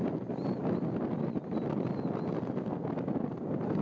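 Steady rushing wind and road noise from a car driving at speed, with wind buffeting the microphone. A few faint, short, high chirping tones come and go in the first half.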